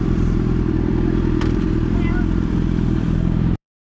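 Motorcycle engine idling steadily while stopped in traffic. It cuts off abruptly just before the end.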